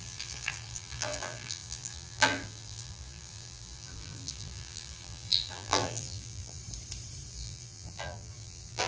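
Pastéis frying in hot pork lard in a small metal saucepan, a steady sizzle. A few sharp clicks and knocks come from a slotted metal skimmer against the pan as the pastries are lifted out.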